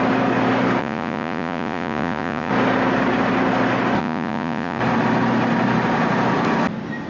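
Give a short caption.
Original DMF15HSA diesel engine of a KiHa 40 railcar heard from aboard, running with a steady low engine note.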